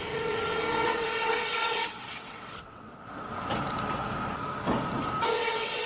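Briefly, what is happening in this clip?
Sawmill edger running with a steady machine whine as old two-inch boards are fed through its saws.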